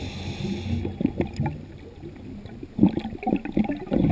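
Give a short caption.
A scuba diver breathing through a regulator underwater, in a slow steady rhythm: a short hiss on each inhale.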